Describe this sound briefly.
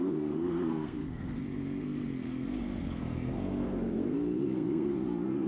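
Yamaha motocross bike's engine, heard from on board while racing: it revs up and drops back again and again through the gears, with brief cuts where the throttle is shut for corners and jumps.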